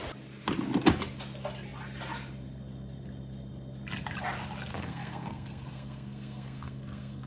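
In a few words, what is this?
pouring coffee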